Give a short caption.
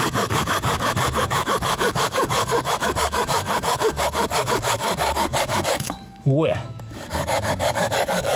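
Hand pruning saw cutting through a dead log in fast back-and-forth rasping strokes.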